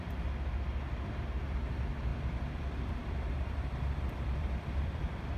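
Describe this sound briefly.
City transit bus engine running steadily.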